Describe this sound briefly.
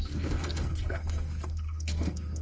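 Scattered knocks and clatter on an aluminium jon boat's deck and splashing water as a fish is fought and brought to the boat on a bent rod, over a steady low hum.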